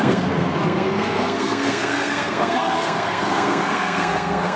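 Several banger-racing cars' engines running and revving together in a steady, loud din.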